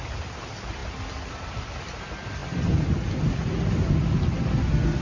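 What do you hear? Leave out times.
Rain falling steadily.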